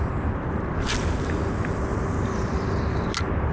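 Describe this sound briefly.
Steady hum of road traffic.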